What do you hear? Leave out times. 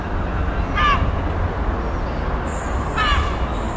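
A diesel locomotive approaching at a distance gives a low steady rumble.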